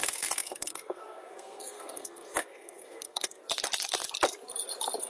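Backgammon dice being picked up and rattled in a dice cup. A clatter of hard clicks comes just after the start and a denser rattle about four seconds in.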